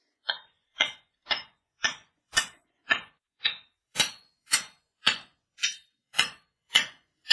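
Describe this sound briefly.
Hand hammer striking a steel drift in the punched eye of a hot forged hammer head on the anvil.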